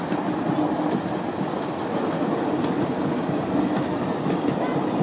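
Miniature train's wheels rumbling along the track, with irregular clicks as the cars roll over the rail joints.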